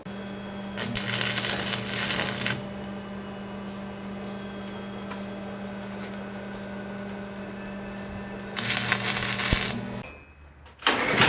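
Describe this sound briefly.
Drill press motor running with a steady hum while a hole saw cuts into wood in short loud bursts, including a quick run of about ten pulses.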